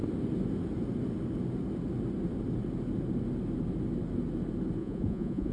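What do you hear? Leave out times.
Steady airliner cabin noise: the jet engines and rushing air heard from inside at a window seat, deep and even, during the descent.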